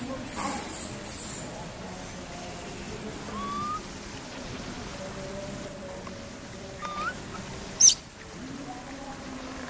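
Baby macaque giving one brief, shrill squeal about seven and a half seconds in, with two short, faint rising squeaks before it.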